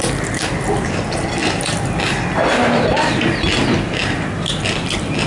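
Close-miked chewing of khichuri, with wet mouth clicks and smacks scattered throughout, and fingers squishing rice on the plate. A louder, rougher stretch of noise comes near the middle.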